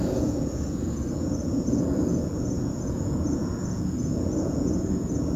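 Crickets chirping steadily in a high, quickly pulsing trill over a louder low rumble.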